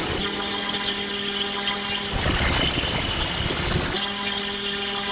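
Belt grinder running with a steady motor hum while a steel knife blade is pressed to the belt. Grinding hiss at the start, and a louder one about two and a half seconds in lasting nearly two seconds.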